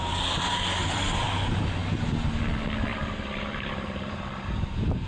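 Propeller engine of a Van's RV light aerobatic aircraft flying overhead, a steady engine drone. The engine tones drop away about four and a half seconds in.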